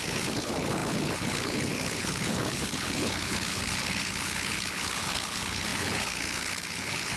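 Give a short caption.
A Rolls-Royce Merlin V12 engine of an Avro Lancaster bomber running at idle, propeller turning, as a steady heavy drone.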